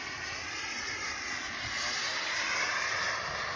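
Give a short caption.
Radio-controlled model jet's small turbine engine whining as the plane flies past.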